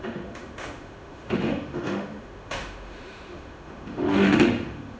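Handling noises at a desk: a few short knocks and scrapes, a sharp click, then a louder rustling scrape near the end, as of something being moved or opened.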